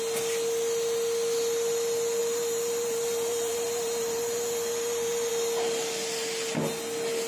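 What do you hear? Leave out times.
Numatic Henry vacuum cleaner running steadily with a constant motor whine over a rushing of air, its hose and floor tool worked over carpet. Scattered clicks and knocks come through.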